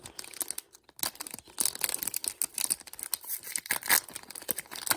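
Foil booster-pack wrapper being slowly peeled and torn open by hand: irregular crinkling and crackling, with a louder rip about four seconds in.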